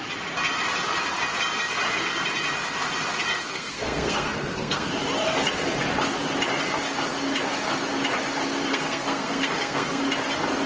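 Automatic wire mesh welding machine running: a steady hiss over a low steady hum, with a single knock about three and a half seconds in.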